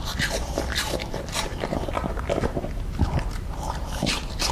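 Old miniature pinscher chewing raw apple pieces, with a run of irregular, sharp crunches.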